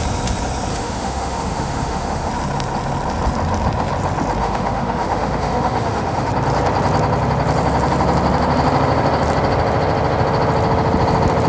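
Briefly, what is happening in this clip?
Small electric water pump humming steadily as it pushes water through a plastic tube.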